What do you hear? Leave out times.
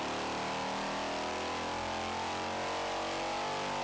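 Harley-Davidson Milwaukee-Eight V-twin revving hard under load on a chassis dyno, its note climbing steadily in pitch.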